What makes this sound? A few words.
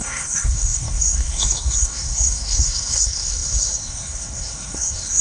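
insects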